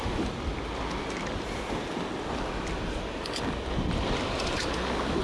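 Steady wind rumble on the microphone over water lapping against a kayak, with a few faint clicks near the middle.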